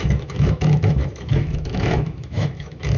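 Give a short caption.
The wooden-handled lever of a tabletop pecan nutcracker being screwed by hand into its threaded metal socket: an irregular soft rubbing and scraping of metal threads turning.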